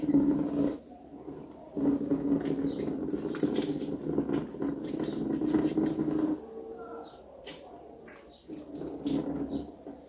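Water running from the tap of a plastic water bucket over hands into a basin during hand washing, in spells with short pauses: a short run at the start, a longer run of a few seconds, a quieter stretch with a few small knocks, and a last short run near the end.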